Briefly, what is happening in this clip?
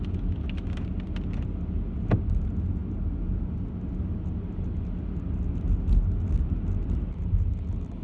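Car cabin noise while driving in heavy rain: a steady low rumble of engine and wet road, with raindrops ticking on the windscreen and a few sharp knocks.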